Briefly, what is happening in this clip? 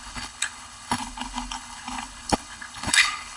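Light clicks and handling noises as a metal carburetor float bowl is fitted back onto a small scooter carburetor.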